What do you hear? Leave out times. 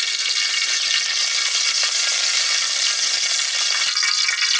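Cooking oil sizzling in a hot aluminium kadai just after being poured in: a steady, dense hiss.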